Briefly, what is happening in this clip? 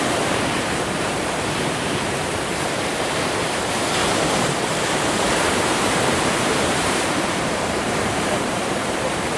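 Sea surf breaking and washing among rocks along the shore.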